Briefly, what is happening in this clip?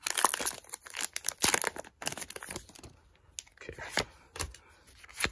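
Foil wrapper of a Pokémon TCG booster pack being torn open and crinkled.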